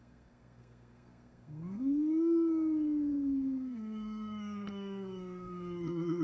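A man screaming "Aaahhh!" in fright at a huge hornet: one long cry that starts about one and a half seconds in, rises and holds, drops to a lower pitch about halfway through, and wavers before it cuts off near the end. A faint steady hum lies under the quiet start.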